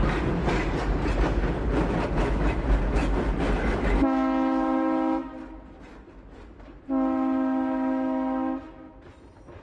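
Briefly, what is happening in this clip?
A diesel switcher, which the uploader tags as an Alco S-2, hauls passenger coaches past: engine rumble and wheels clicking over rail joints.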